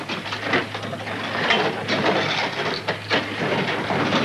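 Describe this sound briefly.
A room of lever-operated poker machines in play: a continuous clatter of clicks and mechanical rattling over a low steady hum.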